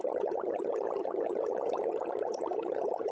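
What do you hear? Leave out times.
Steady bubbling water, a dense crackle of small bubbles that keeps on evenly, like air bubbling through an aquarium.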